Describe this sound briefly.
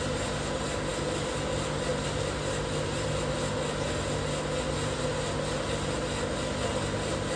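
Probat Probatone P12 Series 2 coffee roaster running steadily through a roast: a continuous machine hum with several constant tones held throughout.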